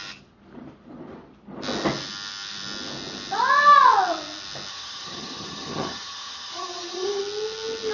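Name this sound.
tattoo machine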